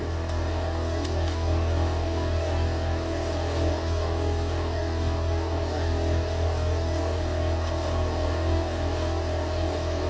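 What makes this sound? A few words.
impact wrench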